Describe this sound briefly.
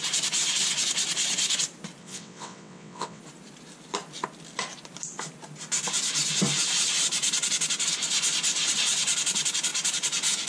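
Hand sanding the weathered plastic face of a small solar-lamp panel with fine-grit abrasive, wet over a sink.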